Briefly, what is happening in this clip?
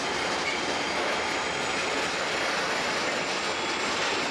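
DB class 232 'Ludmilla' diesel locomotive working hard under load as it pulls a heavy salt train of hopper wagons away. A high turbocharger whine rises slowly in pitch over the engine and the rolling wagons.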